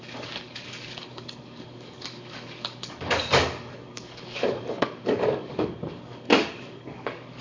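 A run of irregular knocks and clatter from things being handled off to the side, the loudest sharp knocks a little past the middle and again near the end.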